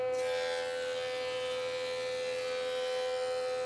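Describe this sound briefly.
Thickness planer running with a steady high whine.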